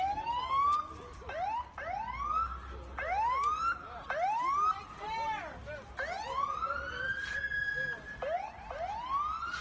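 Police car siren sweeping up in pitch again and again, about once a second, each rise cutting off and starting over, with one longer drawn-out rise about five and a half seconds in.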